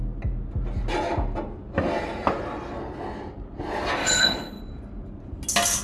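A hand rubbing and pushing along a bare steel quarter panel, setting the panel's position: three scraping strokes, one with a brief squeak. About five and a half seconds in there is a short, harsh crackling burst, a MIG tack weld being struck.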